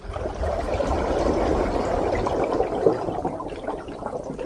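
Rushing, pouring water noise that comes in at once and slowly fades away.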